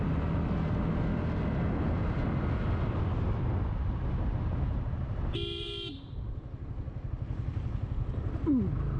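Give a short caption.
Steady wind and road noise of a Yamaha R15 V3 motorcycle on the move, its engine running.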